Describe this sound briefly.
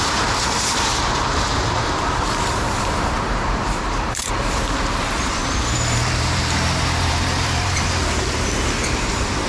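Downtown street traffic on a wet road: a steady hiss of tyres and engines.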